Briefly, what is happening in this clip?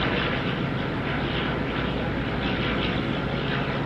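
Dash 8 twin-turboprop (the Golden Knights' C-147) flying past, its engines and propellers giving a steady drone.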